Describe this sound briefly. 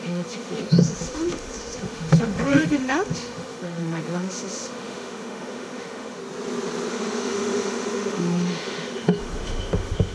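Honeybees buzzing around an open hive as frames of bees are handled, a steady hum with individual bees flying close past, their pitch sliding up and down.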